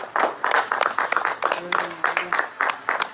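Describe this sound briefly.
A handful of people clapping.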